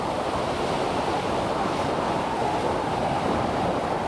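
Steady wind and water noise, an even wash with wind on the microphone and no distinct events.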